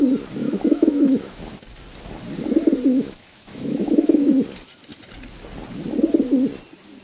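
Fantail pigeons cooing: a run of low, throaty coo phrases, each under a second long, coming about every second and a half.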